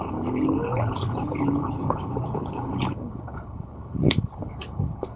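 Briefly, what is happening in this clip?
Water sloshing and swirling as rice is rinsed by hand in a steel basin and the water is tipped off.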